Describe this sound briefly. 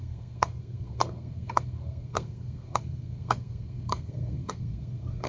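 Hand grass shears cutting grass.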